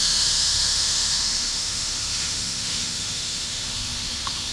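A steady hiss, strongest in the upper range, that eases off slightly and cuts off abruptly near the end.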